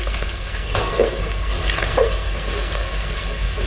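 Chopped onions sizzling in hot ghee in a non-stick pan as they are tipped in and stirred with a wooden spatula, with a couple of sharper knocks about one and two seconds in.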